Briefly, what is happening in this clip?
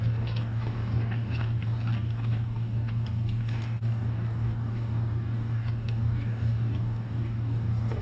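Light clicks and scrapes of a metal fork against a plate while spaghetti is eaten, over a steady low hum.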